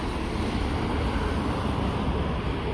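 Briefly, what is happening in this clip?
Road traffic going by close at hand: a steady rush of tyre and engine noise, with wind on the microphone.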